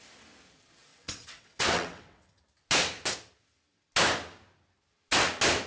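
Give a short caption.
A string of small Diwali firecrackers (bijli crackers) goes off after being lit by the burning matchstick chain.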